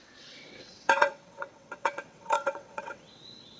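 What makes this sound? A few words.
dishes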